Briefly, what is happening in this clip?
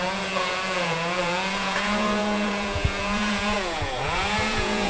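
Electric hair clippers buzzing while cutting hair, the pitch wavering up and down as the blades meet the hair.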